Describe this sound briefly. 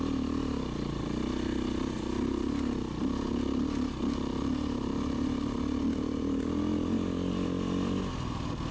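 KTM EXC enduro dirt bike engine running steadily as it rides along a snowy trail, its pitch rising and falling a little with the throttle.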